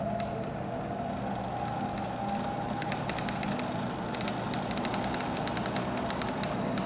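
Bridgeport Series 1 vertical milling machine's variable-speed spindle head running, its whine rising in pitch over the first few seconds as the speed is turned up. From about three seconds in, rapid irregular clicking runs over the machine noise.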